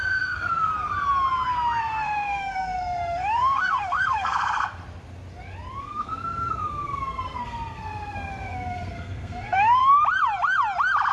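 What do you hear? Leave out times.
Several emergency-vehicle sirens from a procession of fire engines and police cars driving past, overlapping: slow rising-and-falling wails, fast repeated yelps, and a few short bursts of very rapid warbling.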